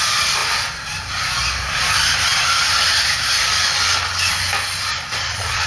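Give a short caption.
Kyosho Mini-Z electric RC cars running laps: a whirring hiss of small motors, gears and tyres on the mat that swells and fades as the cars come and go.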